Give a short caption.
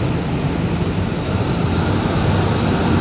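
CNC metal spinning machine running as it turns a metal bottle blank: a steady mechanical noise with thin, steady high whines.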